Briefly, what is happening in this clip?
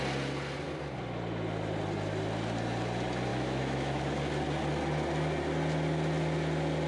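Straw bale mulcher running steadily, shredding straw and blowing it out through its hose with a fast fluttering beat from the machine.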